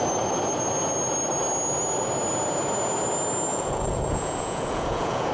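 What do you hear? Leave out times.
Swiwin SW120B model turbojet engine running.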